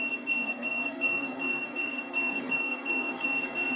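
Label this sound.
treadmill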